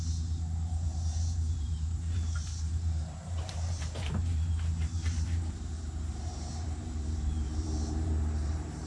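A steady low mechanical hum, with a few light knocks and clicks about three and a half seconds in. A faint high chirp repeats about once a second.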